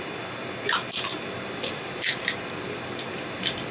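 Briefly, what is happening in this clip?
An egg being cracked and dropped onto a buckwheat galette in a frying pan: several short, crisp crackling clicks in clusters.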